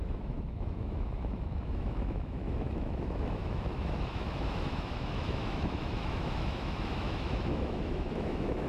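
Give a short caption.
Wind blasting over the microphone of a camera on a moving vehicle: a loud, steady rush with a deep rumble.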